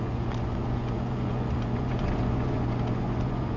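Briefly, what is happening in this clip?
Car engine running steadily under load as the car climbs a hill.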